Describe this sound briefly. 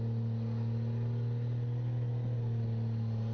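Straight-piped Cummins six-cylinder diesel of an ERF E10 290 truck, with no silencer, running loud and steady as the truck drives, heard from inside the cab. Its note holds a fairly constant pitch with slight dips.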